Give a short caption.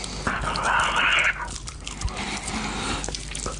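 Close-miked mouth sounds of biting, licking and chewing a giant gummy candy: wet smacks, clicks and sticky tearing, irregular throughout.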